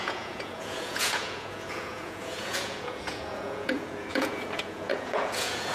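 Sharp metallic clicks and knocks as a piston is pushed through a ring compressor into a cylinder bore of a Bentley V8 engine block. The knocks come in a quick cluster a little past the middle.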